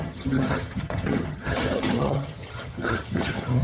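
Effortful sighs ('of') and heavy breathing from a person squeezing through a tight rocky cave passage. Scrapes and a sharp knock about a second in come as body and phone brush against the rock.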